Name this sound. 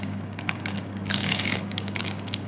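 plastic wrapper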